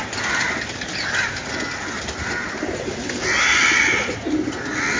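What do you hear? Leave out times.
Domestic pigeons cooing in low, repeated calls, with higher-pitched bird calls repeating over them.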